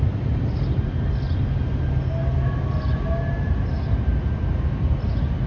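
Metro light-rail train running along street track, a steady low rumble of wheels and motors with a faint whine for about a second midway.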